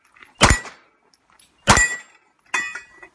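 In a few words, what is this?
pistol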